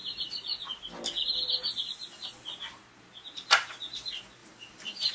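Young chicks peeping in quick runs of short, high chirps, with a sharp tap about three and a half seconds in.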